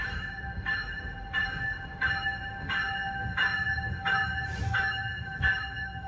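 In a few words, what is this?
train bell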